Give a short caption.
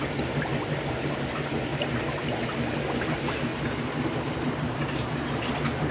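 Aquarium filtration running: a steady low hum with the trickle and bubbling of moving water.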